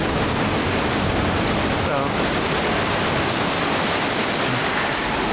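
Ocean surf surging into a sea cave and washing over rocks and sand, a loud steady rush of water.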